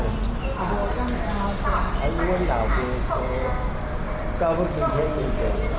新烏日車站, Wuri District - walking in the Station
walking in the Station, From the station hall to the platform
Taichung City, Taiwan, 27 February, 08:58